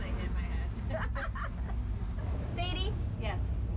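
People talking indistinctly over a steady low rumble, with one clearer, higher voice briefly near the end.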